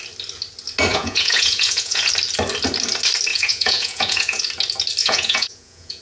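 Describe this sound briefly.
Potato snacks frying in hot oil in a pan.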